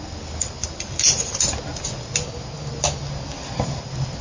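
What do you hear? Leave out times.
A few faint, scattered clicks of metal parts as a partly disassembled Leatherman Charge multitool is handled.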